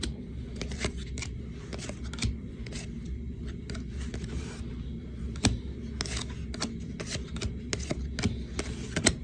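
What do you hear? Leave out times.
Trading cards being handled and sorted by hand: many light clicks and flicks of card stock against card, over a steady low background hum.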